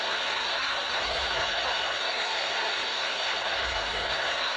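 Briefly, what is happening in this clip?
Heat gun running steadily, blowing hot air in an even rushing hiss, with a few soft low bumps.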